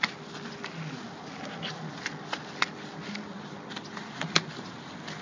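Cloth mitter strips of an automatic car wash slapping and rubbing across a car's side windows, heard from inside the car. A steady wet swishing with a low hum underneath and scattered sharp slaps on the glass, the loudest about two-thirds of the way through.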